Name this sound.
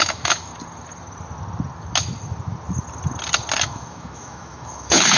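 shotgun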